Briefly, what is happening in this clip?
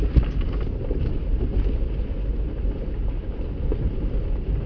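Low, steady rumble of a 4x4 driving slowly over a rocky dirt trail, heard from inside the cab: engine and tyres on gravel, with a few knocks and jolts over rocks.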